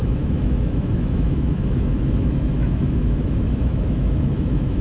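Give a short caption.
Steady low rumble inside the cabin of an Airbus A321-200 in flight: its IAE V2500 turbofan engines and the airflow over the fuselage.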